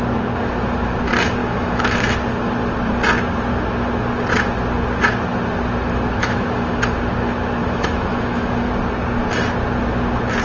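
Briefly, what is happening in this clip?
Skinning knife working under a largemouth bass's skin, separating it from the flesh.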